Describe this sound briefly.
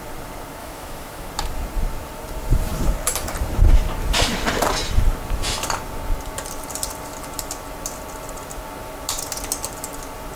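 Scattered light clicks and taps of small tools being handled on a workbench.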